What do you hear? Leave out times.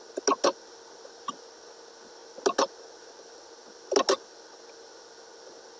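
Computer mouse button clicking.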